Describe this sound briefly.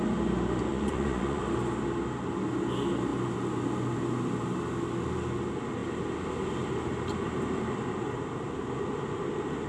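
Steady low mechanical rumble, like a motor or engine running nearby.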